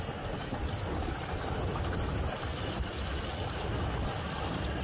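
Water pouring in a steady trickle from a plastic bottle into a small metal camping kettle as it fills.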